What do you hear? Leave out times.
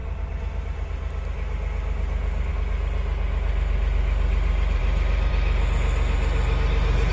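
Passenger train with double-deck coaches passing through a station.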